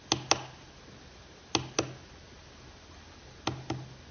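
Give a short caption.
Tactile push button on a breadboard clicking as a finger presses and releases it.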